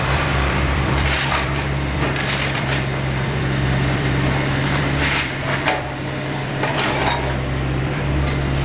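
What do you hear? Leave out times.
KATO hydraulic excavator's diesel engine running steadily while its arm pulls down a wooden building, with repeated irregular cracks, clatters and crashes of splintering timber and falling debris.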